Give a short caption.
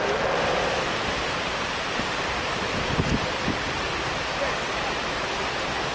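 Shallow stream water flowing steadily over a gravel bed.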